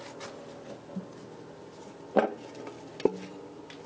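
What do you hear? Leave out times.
Scattered clicks and clanks of metal engine parts being handled and set down as the oil pan comes off the block.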